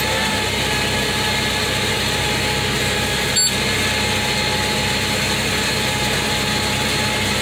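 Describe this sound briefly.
Tractor engine running steadily while pulling a New Holland round baler through the hay, the baler's machinery turning with it. Heard from inside the tractor cab.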